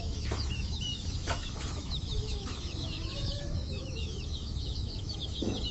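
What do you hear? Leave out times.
A flock of young local chickens peeping continuously in many short, high chirps, with occasional lower clucks among them.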